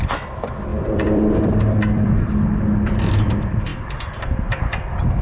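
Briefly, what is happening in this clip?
Small clicks and rattles of hands working on the solar panel wiring and cable hardware at the edge of a van roof, over a low rumble.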